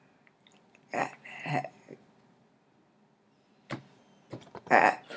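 A woman's voice in two short bursts, about half a second in and again about four and a half seconds in, with a few sharp knocks between them.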